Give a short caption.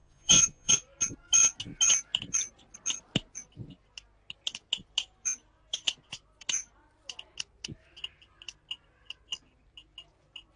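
Scissors snipping paper in a long run of short, sharp cuts.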